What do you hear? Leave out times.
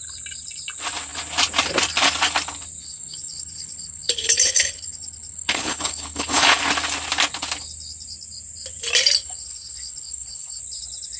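A steady, high insect trill runs throughout, with scattered clinks and pours of glassware and ice.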